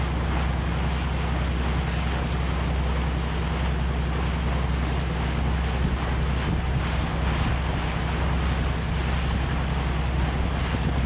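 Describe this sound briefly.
A boat's engine running at steady cruising speed, a constant low hum, with wind buffeting the microphone and water rushing past the hull.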